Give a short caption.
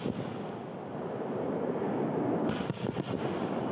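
Fireworks display: a continuous barrage of aerial shell bursts, bangs and crackling, densely packed and without a break.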